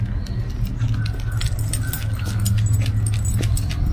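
Small metal pieces jingling lightly in short, irregular ticks as people walk, over a low steady hum.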